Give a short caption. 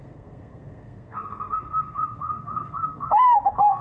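Zebra doves (perkutut) cooing: runs of rapid, evenly pulsed coos.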